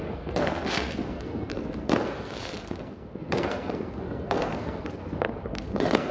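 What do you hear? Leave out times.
Many fireworks going off at once: a dense, overlapping crackle of bangs that never lets up.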